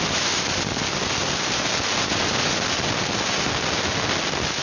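Close handling noise: fingers and small plastic cups rustling and crackling right at the phone's microphone, a continuous crackle full of small clicks.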